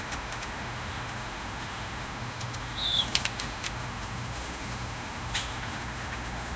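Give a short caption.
Scattered light clicks and taps of in-shell peanuts being picked up and knocked about on pavement by feeding birds and an eastern chipmunk, over a low steady background hum.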